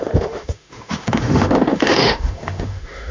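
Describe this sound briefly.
Footsteps crunching in snow at an uneven walking pace, with scraping and rustling.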